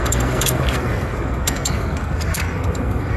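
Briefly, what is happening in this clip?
Steel sockets and a ratchet from a hand socket set clicking and clinking as they are handled, in short sharp clicks at irregular times.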